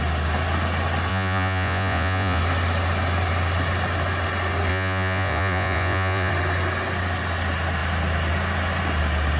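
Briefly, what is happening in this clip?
Diesel engine of a Mitsubishi BD2F bulldozer running steadily, a deep even engine note with no revving.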